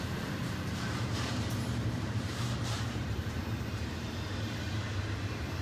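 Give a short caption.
Double-stack intermodal freight train's container cars rolling past.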